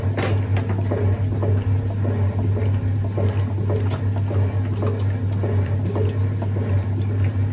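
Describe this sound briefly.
1950s THOR washing machine agitating a load of clothes: water and laundry slosh and churn around the agitator over a steady electric motor hum, with a few faint clicks.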